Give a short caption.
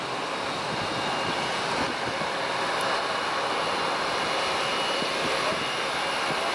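Aircraft passing close by, its engines loud and steady.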